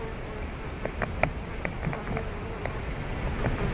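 Flies buzzing briefly near the nest microphone over a steady background hiss, with scattered short, faint ticks.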